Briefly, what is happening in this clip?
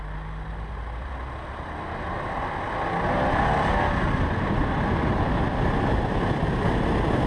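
Subaru BRZ tS on the move, heard from a camera mounted outside on the car: summer tyres hissing on wet pavement with wind noise over the microphone.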